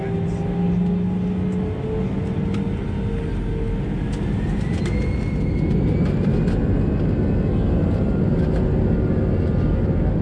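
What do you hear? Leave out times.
Airbus A320-214's CFM56 turbofan engines heard from inside the cabin.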